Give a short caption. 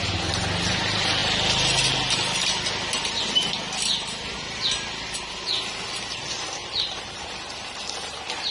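Water spray splashing over a macaw on a stainless steel perch stand.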